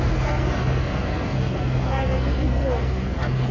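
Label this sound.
vehicle engine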